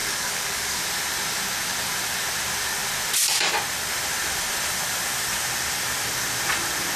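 A pan of red wine and shallots reducing on a gas hob, hissing and sizzling steadily. About three seconds in there is a brief, louder burst of noise.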